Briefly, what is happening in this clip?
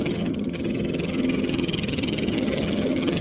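Power hammer running steadily, rapidly hammering a sheet-metal panel over a high-crowned, nylon-topped lower die to stretch it into a dome.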